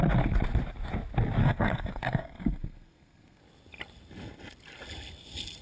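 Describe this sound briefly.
Coho salmon thrashing in shallow river water close to an underwater GoPro.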